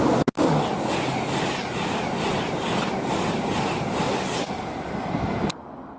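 InterCity 225 express train running through the station at speed close by: a loud rush of wheel and air noise with a regular clatter about twice a second as the coach bogies pass. It cuts off suddenly near the end, leaving a fainter distant rumble.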